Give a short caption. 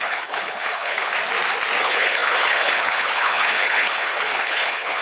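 Studio audience applauding.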